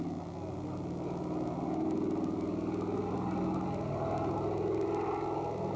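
Engine of a propeller biplane flying overhead, a steady drone whose pitch wavers slightly.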